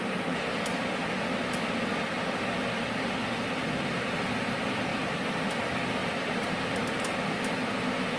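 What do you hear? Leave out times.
MIG-MAG 350N welder's wire feeder running steadily, its drive motor inching welding wire through the torch cable toward the contact tip, together with the welder's steady machine hum.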